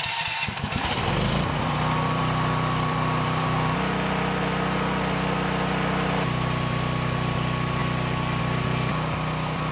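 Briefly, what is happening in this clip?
Ryobi 420cc single-cylinder generator engine running steadily during its warm-up, freshly filled with Pennzoil Ultra Platinum oil.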